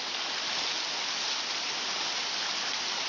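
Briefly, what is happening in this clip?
Fast mountain river rushing over rocks: a steady, loud water noise.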